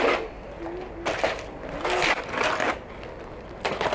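Stacked sheets of dry lavash flatbread crackling and crinkling in several short bursts as they are handled and sprinkled with water to soften them.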